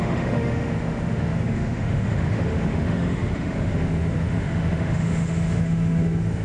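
Military truck engine running steadily as the truck drives along, a low drone.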